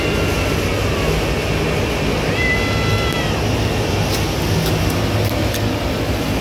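A black-and-white domestic cat meowing twice: a short falling meow at the start and a longer, level meow about two and a half seconds in. A steady low hum runs underneath, and a few faint clicks come in the middle.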